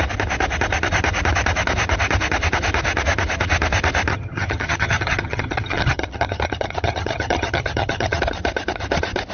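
Daikon radish grated by hand on a toothed daikon grater: rapid rasping back-and-forth strokes, several a second, with a brief pause about four seconds in.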